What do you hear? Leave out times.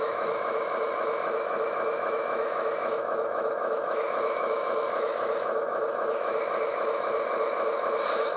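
Hydraulic pump of an RC model truck crane running with a steady whine.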